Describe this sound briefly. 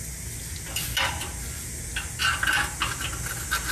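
Scattered metallic clinks, taps and rattles as a steel exhaust heat-shield bracket and flanged bolts are positioned and threaded in by hand against the exhaust pipe, over a low steady hum.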